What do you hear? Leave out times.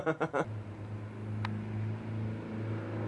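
Cummins diesel-swapped Ford F-150 pickup driving by, its engine note rising and falling several times as it pulls through the gears.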